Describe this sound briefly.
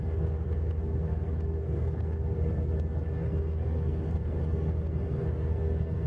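Airbus A320 cabin beside its IAE V2500 turbofan engine during the climb: a steady, loud low rumble with constant engine hum tones over it.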